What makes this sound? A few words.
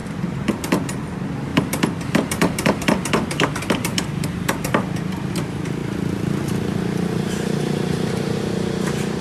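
hammer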